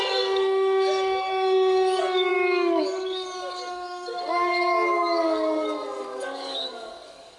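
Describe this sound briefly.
A chorus of wolves howling: several long howls at different pitches overlap, gliding up and down.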